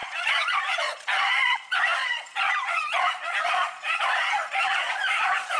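A pack of beagles baying in full cry, several voices overlapping without a pause: the hounds running a rabbit's track.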